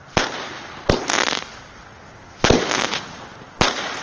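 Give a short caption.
Canyon Blaster multi-shot fireworks cake firing a continuous sequence of shots.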